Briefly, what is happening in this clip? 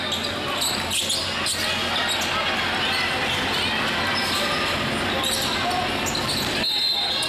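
Basketball gym during play: a basketball bouncing on the hardwood and sneakers moving on the court, under steady voices and crowd chatter that echo in the large hall.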